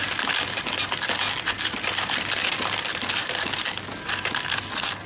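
A large handful of pennies clinking and rattling together, a dense, continuous run of small metallic clicks.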